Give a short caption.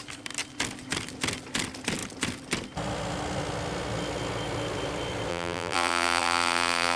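Construction work noise.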